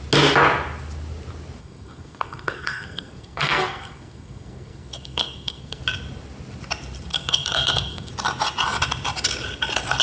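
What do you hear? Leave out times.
A thin metal spatula scraping and scratching pressed pink makeup powder out of a small plastic compact, in two long stretches of fast, gritty strokes. Before the scraping there are a few separate sharp clicks and taps.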